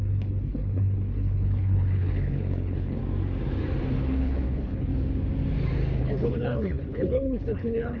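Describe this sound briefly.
Steady low rumble of city road traffic around a stopped bicycle.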